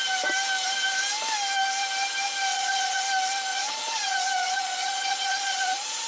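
Random orbital sander with dust extraction running over a solid oak slat: a steady whine over a high hiss, rising briefly in pitch about three times.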